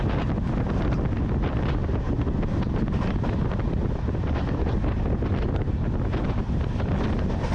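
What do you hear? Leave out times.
Loud wind buffeting the microphone over the steady running noise of a moving express train.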